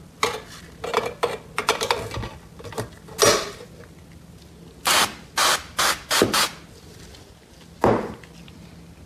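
Sheet-metal parts clinking and clicking as a stainless steel chute is fitted into a vending machine cabinet, with one sharp metallic click about three and a half seconds in. Then come four short hisses from an aerosol can of canola oil cooking spray, used to lubricate the coin mechanism, and a single sharp knock near the end.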